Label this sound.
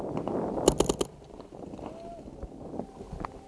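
paintball marker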